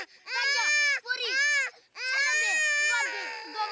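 A toddler crying in about four long, loud wails, each rising and falling in pitch. Near the end the crying turns rougher and breathier.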